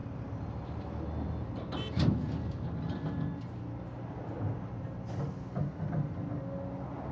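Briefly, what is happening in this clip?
Caterpillar hydraulic excavator digging and lifting a bucket of soil.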